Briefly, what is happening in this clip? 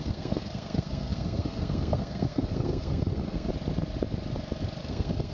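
Small engine running steadily, driving the homemade paddle wheel of a pontoon boat, heard under a rough low rumble.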